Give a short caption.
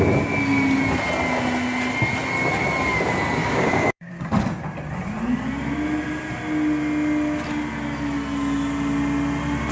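Automated side-loader garbage trucks at work: diesel engines running and a steady whining hydraulic pump as the arm lifts and dumps a wheeled cart, the whine rising as the arm goes up, with clanks as the cart is shaken out and set down.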